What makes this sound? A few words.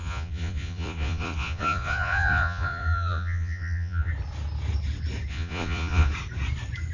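rooster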